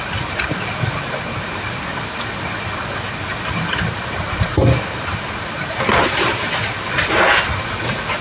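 Small scissors snipping felt: faint clicks of the blades, one sharper clack about halfway through, then a few soft rustles and knocks as the felt and scissors are handled.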